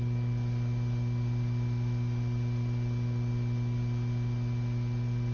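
Steady hum, a low buzz with a few fainter higher tones over it, unchanging throughout.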